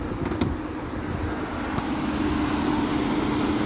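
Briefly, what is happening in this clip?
Oldsmobile 3.5-litre Twin Cam V6 idling steadily.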